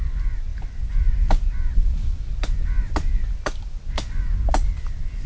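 A run of short, sharp cracks about half a second apart through the middle, from twigs and branches as a man climbs through a tree. Behind them are faint bird chirps and a steady low rumble.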